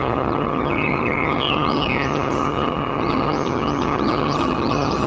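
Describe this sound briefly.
Steady rush of water from a fast river and waterfall.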